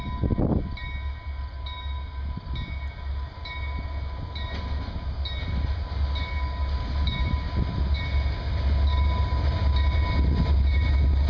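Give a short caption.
Diesel-hauled freight train approaching and rolling past.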